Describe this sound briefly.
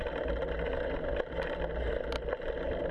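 Steady engine-like drone of the vehicle being ridden along a snow-covered road, heard from a camera on its handlebars, holding an even pace with a few light clicks.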